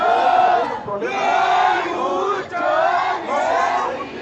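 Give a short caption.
Crowd of protest marchers chanting slogans together in loud, rhythmic shouted phrases.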